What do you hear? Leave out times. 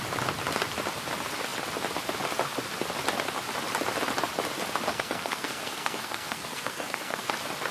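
Steady rain falling, a continuous patter of many small drop ticks.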